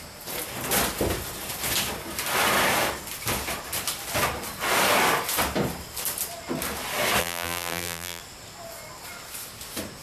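A run of rough swishing scrapes, about seven strokes over some eight seconds, then dying away to quiet background.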